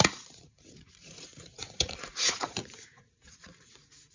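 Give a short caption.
Plastic DVD case handled and turned over in the hands: rustling and crinkling with sharp plastic clicks.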